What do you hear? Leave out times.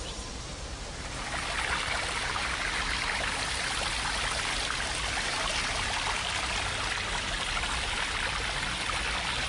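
A stream running over rocks.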